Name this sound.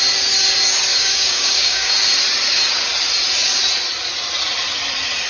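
belt sander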